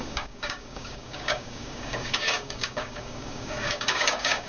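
Irregular clicks, taps and scraping of hard plastic as the top dust filter and panel of a PC case are handled.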